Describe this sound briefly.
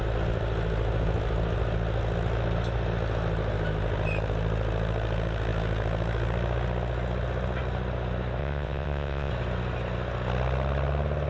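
Massey Ferguson 35 tractor engine running steadily while pulling a plough through soil.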